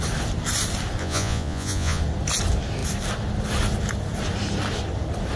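Footsteps on grass and the rustle of a handheld phone while walking, heard as irregular soft ticks over a steady low rumble.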